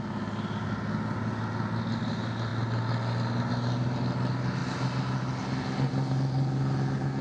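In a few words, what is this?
tractor engine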